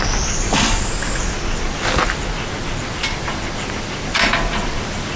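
Four separate sharp knocks or clicks, the loudest about four seconds in, with a faint high whistle that rises and then falls once just after the start.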